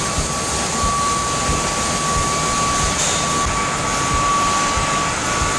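Bottling-plant machinery running with a steady mechanical din. A thin, high, steady whine rides on top and stops about five and a half seconds in.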